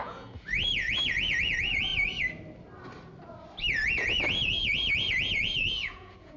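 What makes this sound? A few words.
whistle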